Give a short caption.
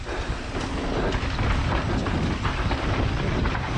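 Mountain bike descending fast on a dry dirt trail: tyres rumbling over dirt and roots, with the bike rattling and clattering over the bumps.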